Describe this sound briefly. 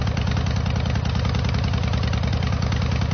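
2008 Big Dog K9's fuel-injected 117 cubic inch S&S V-twin idling steadily through its SuperTrapp exhaust, with an even pulse.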